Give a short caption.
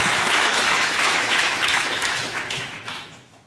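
Audience applauding.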